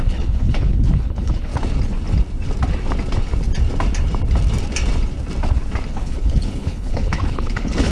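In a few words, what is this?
horse hooves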